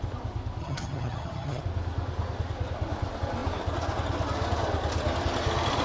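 Small motor scooter engine running, growing louder over the second half as the scooter comes close.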